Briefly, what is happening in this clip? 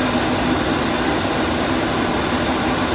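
Steady flight deck noise of a Boeing 737-800 on approach: an even rush of airflow, air conditioning and engines, with a steady low hum underneath.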